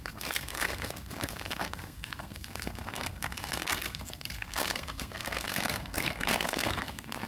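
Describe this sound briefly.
Thin plastic food packaging of a packet of udon noodles crinkling and rustling as hands open it and work the clear inner bag.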